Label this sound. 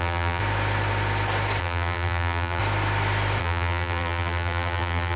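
injection pump test bench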